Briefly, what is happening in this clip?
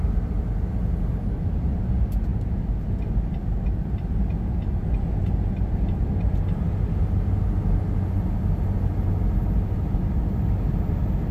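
Semi-truck engine drone and road noise heard inside the cab while cruising at highway speed, a steady low rumble throughout.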